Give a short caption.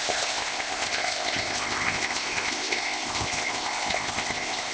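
Water running and splashing over small stone drops in a rock-lined backyard stream and waterfall, a steady rushing trickle.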